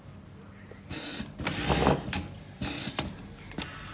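Automatic glove label-sewing machine starting its cycle about a second in: three short, loud bursts of air hiss from its pneumatic actuators, with sharp clacks in between.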